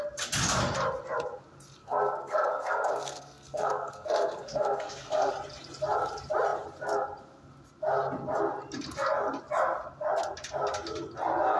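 Dogs in nearby shelter kennels barking in runs of quick barks, about two to three a second with short pauses, growing denser near the end. A loud sharp sound comes just under half a second in.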